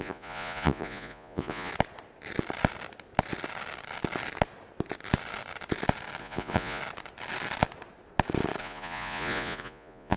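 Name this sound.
firework battery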